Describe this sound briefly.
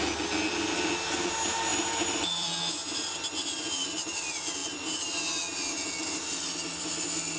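Electric wet tile saw cutting a glass bottle.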